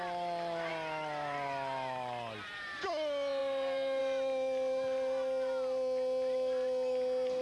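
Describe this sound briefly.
A football TV commentator's long, drawn-out goal cry, 'Gooool', celebrating a goal.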